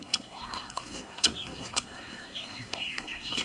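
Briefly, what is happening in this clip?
Domestic hen clucking softly at intervals, with many small sharp clicks and smacks from someone eating rice and curry by hand off a steel plate.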